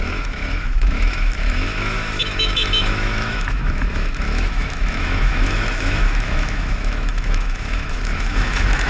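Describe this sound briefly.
Dirt bike engine running while riding through deep snow, revving up and down, over a steady low rumble.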